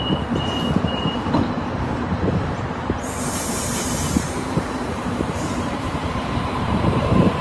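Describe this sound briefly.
Sydney Trains B-set (Waratah Series 2) electric train at the platform.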